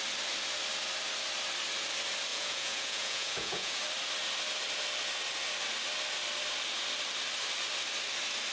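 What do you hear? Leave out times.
Festool Planex Easy long-reach drywall sander, with its Festool CT36 AC dust extractor pulling air through the head, sanding painted popcorn ceiling texture. The motor spins up.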